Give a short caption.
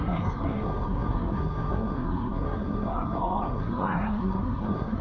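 A 1988 Mercedes 560SL's V8 cruising steadily on the open road, engine rumble mixed with tyre and wind noise at an even level, with short high chirps scattered over it.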